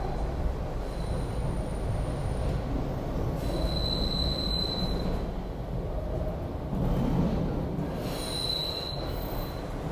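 Inside a moving SEPTA Broad Street Line subway car: the steady rumble of the car running on the tunnel track, with a high squeal from the rails twice, about four seconds in and again near the end.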